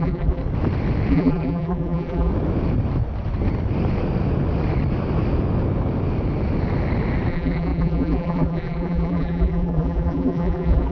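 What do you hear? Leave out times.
Wind rushing over the microphone during a downhill run on snow, with a steady hiss of sliding underneath.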